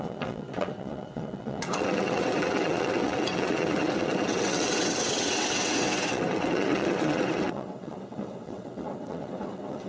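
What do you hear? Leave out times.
Wood lathe spinning a spindle blank while a gouge cuts into it: a steady rasping scrape of the tool on the wood over the lathe's motor hum.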